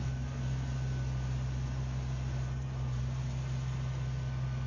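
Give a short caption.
Diesel engine of a compact earthmoving machine running at a steady speed.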